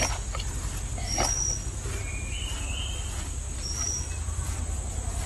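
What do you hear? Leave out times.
Forest ambience: a steady high insect drone.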